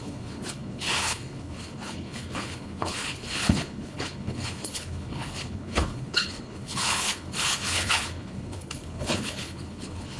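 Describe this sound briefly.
Hands working bread dough: irregular rubbing and scraping with scattered light knocks against the bowl or board.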